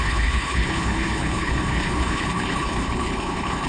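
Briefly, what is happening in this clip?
Racing kart engine heard onboard at speed.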